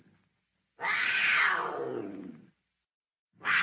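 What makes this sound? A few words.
cat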